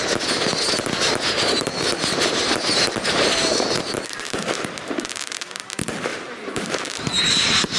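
Fireworks display going off: a rapid run of sharp bangs and crackles, easing briefly about five and a half seconds in before picking up again.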